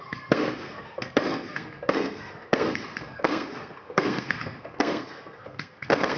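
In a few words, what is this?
fireworks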